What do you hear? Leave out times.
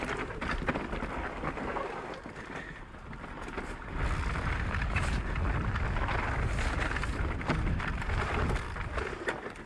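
Mountain bike descending a dry, stony dirt trail: tyres rolling over loose gravel and the bike rattling over stones.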